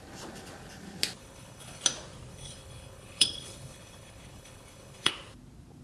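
Small pressed-steel toy parts clinking against each other: four light, separate metallic clicks, two of them with a brief high ring.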